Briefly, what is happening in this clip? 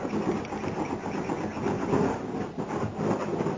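Scottish terriers scrabbling and pawing at a duvet on a bed: a rapid scratching rustle of claws on fabric.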